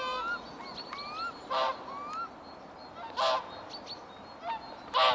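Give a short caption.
Birds calling: about five loud, harsh, honking calls at irregular intervals, among many short, rising, whistled notes repeated throughout.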